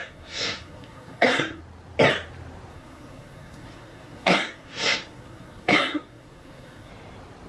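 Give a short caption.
A woman coughing in repeated fits after inhaling cannabis smoke from a bong.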